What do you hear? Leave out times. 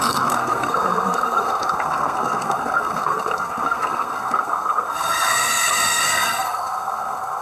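Scuba diver breathing through a regulator underwater.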